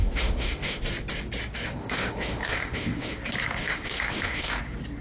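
Aerosol spray-paint can sprayed in rapid short hisses, about four or five a second, laying gray paint over a stencil.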